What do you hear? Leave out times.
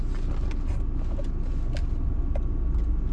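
Steady low rumble inside a car cabin. Over it come scattered sharp clicks and rustles of hands handling food and its container.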